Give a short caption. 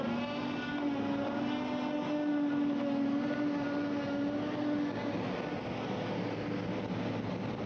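John Deere self-propelled forage harvester at work chopping grass for silage, its engine and chopping drum running with a steady loud drone and whine.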